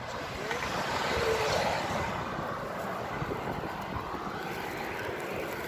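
Steady road noise of highway traffic passing close by, swelling as a vehicle goes past about one and a half seconds in.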